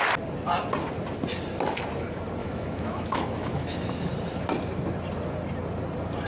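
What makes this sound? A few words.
tennis rally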